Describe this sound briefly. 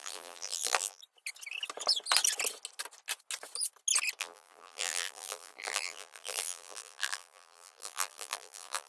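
Wooden flat-pack cat-furniture panels and tubes knocking and clattering irregularly as they are picked up and set down on a parquet floor.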